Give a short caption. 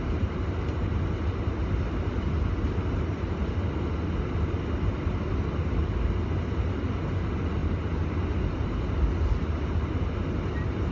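Steady cabin noise inside a Boeing 747-400 taxiing in after landing: its Rolls-Royce RB211 engines at low taxi power over a deep rolling rumble from the undercarriage.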